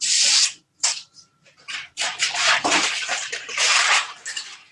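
Irregular rustling and crinkling of materials being handled and moved about on a table, in a run of short noisy bursts, densest in the second half.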